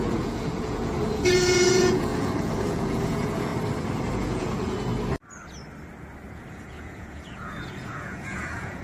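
A bus engine running, with one short vehicle-horn toot under a second long about a second in. After an abrupt cut the rumble is gone and crows caw several times.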